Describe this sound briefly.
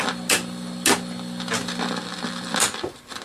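A small AA5 AC/DC tube radio's speaker giving a steady low hum that cuts out and returns, with sharp pops and crackles.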